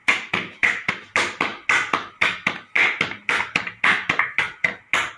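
Flatbread dough being slapped by hand to flatten and shape it, in a quick, even run of slaps, about four or five a second.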